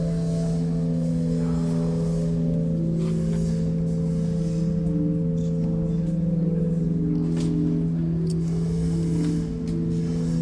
Organ in the Gedächtniskirche
Organ of the new Kaiser-Wilhelm-Gedächtniskirche with construction workers working on the old part of the Kaiser-Wilhelm-Gedächtniskirche in the background.